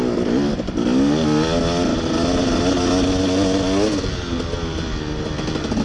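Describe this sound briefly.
Dirt bike engine being ridden off-road, revving up and falling back again and again as the rider works the throttle and gears over a rough trail.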